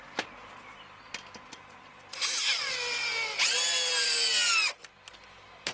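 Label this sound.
power drill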